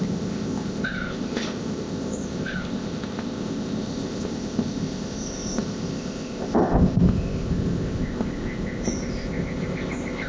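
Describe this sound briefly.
Rainforest ambience: many short bird chirps and whistles scattered throughout.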